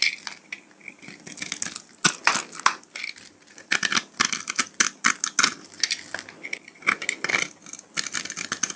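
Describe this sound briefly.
Utility knife blade cutting into bars of dry soap, shavings and scored soap cubes crunching and crumbling off in runs of short crisp strokes with brief pauses between.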